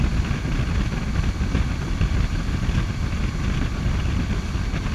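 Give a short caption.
Ski boat engine running steadily at towing speed, over the rush of the wake and wind, with a few steady tones humming through.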